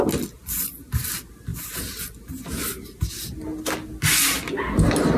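Paper rustling and rubbing as small cut card-stock flowers are peeled off a sticky cutting mat and smoothed flat by hand, with a single sharp knock near the end.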